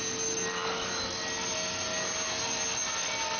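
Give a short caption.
Blade 400 3D electric RC helicopter in flight: a steady high motor and rotor whine.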